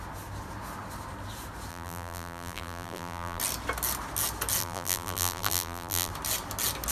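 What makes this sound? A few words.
scrubbing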